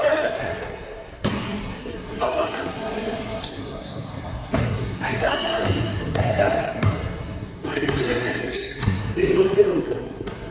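Basketball game in an echoing gym: a ball bouncing on the hardwood floor as it is dribbled, sneakers squeaking briefly, and players' voices calling out.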